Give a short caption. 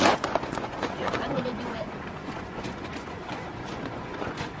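The Bow River running steadily over a shallow cobble shore.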